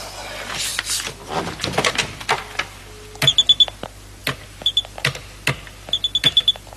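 A rotary telephone being dialled. The handset is lifted with a few clicks and a short dial tone sounds. Then the dial is turned and runs back several times, each return a quick run of even ticks.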